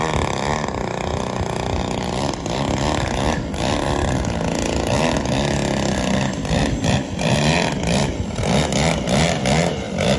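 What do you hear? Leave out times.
Radio-controlled aerobatic model plane's engine and propeller.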